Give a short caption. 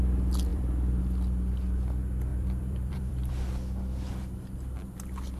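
A person biting and chewing crisp fried spring rolls wrapped in fresh lettuce leaves, with scattered small crackling clicks, over a steady low hum.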